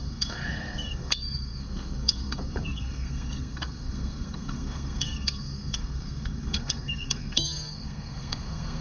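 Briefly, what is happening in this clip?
Outdoor ambience: a steady low rumble.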